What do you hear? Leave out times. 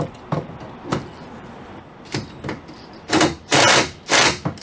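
The stabilizer jack under a small trailer-mounted tiny home being put down.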